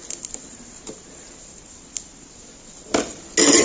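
A few faint ticks, then about three seconds in a click and a short, loud clatter of hard metallic objects: soldering tools being set down and handled on a workbench.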